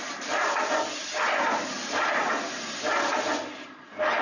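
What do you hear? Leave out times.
Airless paint spray gun hissing as paint is sprayed onto woodwork.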